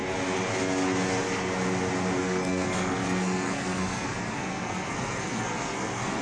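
Steady rushing wind and water noise with a low pitched engine hum from the vessel, the hum fading out about halfway through.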